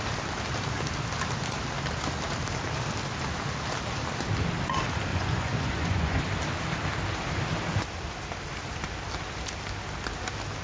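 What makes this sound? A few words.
knife on board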